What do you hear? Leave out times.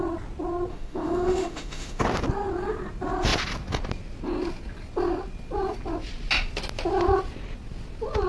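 Cats mating.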